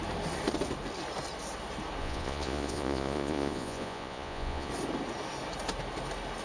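Jeep Wrangler JK Unlimited running and creeping slowly through deep snow, its engine a low steady drone with a few knocks and clicks.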